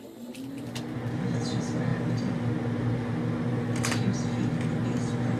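A steady low electric hum, like a fan motor, fades in over the first second or two and holds. Two sharp clicks of plastic Lego bricks being handled come about one second and four seconds in.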